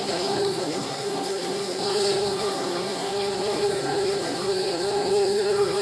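CNC router's HSD spindle running at speed with a steady whine, its bit cutting through a sheet of board as the gantry moves.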